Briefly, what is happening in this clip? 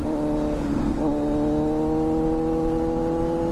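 Sport motorcycle engine heard from the saddle, pulling steadily under acceleration with its note rising slowly.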